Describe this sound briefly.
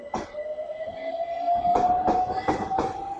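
London Overground class 710 electric train pulling away, its traction motor whine rising steadily in pitch as it gathers speed. The wheels click in quick pairs over the rail joints.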